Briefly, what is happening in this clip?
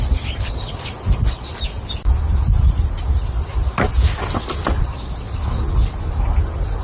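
Paintbrush stroking paint onto a cement siding board, a soft rubbing sound, with scattered light clicks and a low rumble underneath.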